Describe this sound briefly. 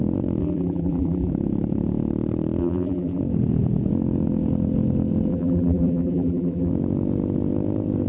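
A 125cc pit bike's single-cylinder four-stroke engine running loud and close, its pitch rising and falling several times as the throttle opens and closes.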